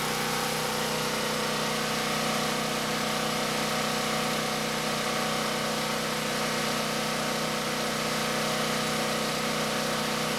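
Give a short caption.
Champion 4000-watt portable generator's single-cylinder gasoline engine running at a steady speed, with a constant hum that does not change, while it powers a 1000-watt electric heater.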